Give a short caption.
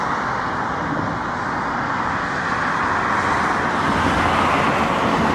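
Road traffic: cars passing one after another, each rising and fading away.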